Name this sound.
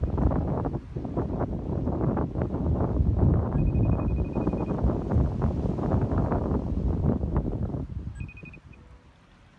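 wind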